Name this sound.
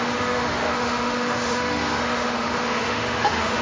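lathe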